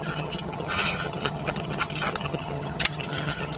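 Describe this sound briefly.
Close-miked eating: wet chewing and mouth clicks from a mouthful of saucy food, with a metal spoon scraping and tapping on the plate and a few short slurps as strands of food are sucked in.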